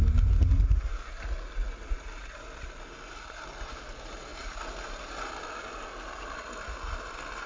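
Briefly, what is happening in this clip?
Skateboard wheels rolling on asphalt.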